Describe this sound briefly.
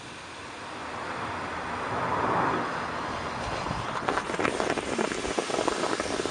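Caustic soda (sodium hydroxide) solution fizzing and hissing steadily inside a steel seat tube as it reacts with the stuck aluminium seat post, giving off hydrogen.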